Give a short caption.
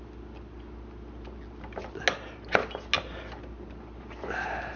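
Screwdriver tip clicking and scraping against a split metal fork bushing as it is pried open on the inner fork tube: irregular sharp metal clinks, about ten of them, some loud.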